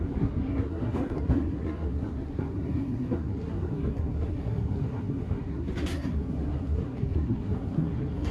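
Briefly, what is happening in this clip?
KRL Commuterline electric commuter train running, heard from inside the car: a continuous low rumble of wheels on rails with a steady hum.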